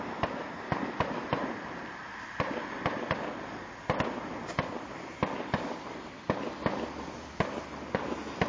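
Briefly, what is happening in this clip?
Aerial fireworks display.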